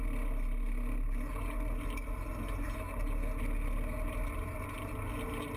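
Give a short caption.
Engine of a 4x4 vehicle running steadily as it drives slowly along a rough dirt track.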